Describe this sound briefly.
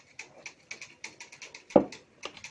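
Metal tongs working inside a small plastic deli-cup enclosure, picking at tissue.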